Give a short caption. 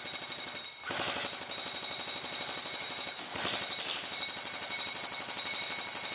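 APS UAR airsoft electric gun (Version 3 gearbox) firing full-auto on a 7.4 V LiPo battery: a rapid, even rattle of the gearbox cycling, with a high motor whine.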